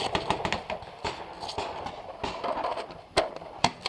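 Paintball markers firing single shots: a few sharp pops at irregular intervals, the loudest about three seconds in, over rustling movement noise.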